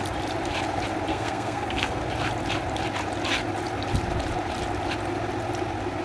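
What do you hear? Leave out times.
A hand squishing and mashing soft roasted eggplant and tomato in a plastic bowl, giving faint, irregular wet crackles.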